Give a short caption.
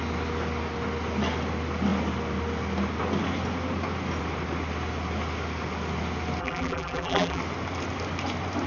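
Tata Hitachi 200 excavator's diesel engine running steadily under a low hum and a fainter higher tone, with a sharp knock of rock now and then.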